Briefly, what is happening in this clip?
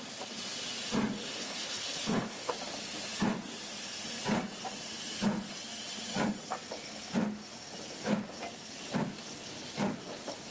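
BR Fairburn 2-6-4 tank steam locomotive pulling away with its train: a steady hiss of steam.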